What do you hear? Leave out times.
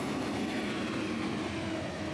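Heil Half Pack Odyssey front-loader garbage truck's diesel engine running at high revs to drive the hydraulics while a dumpster is held up and emptied over the hopper, with a few loud metal bangs as the can is shaken.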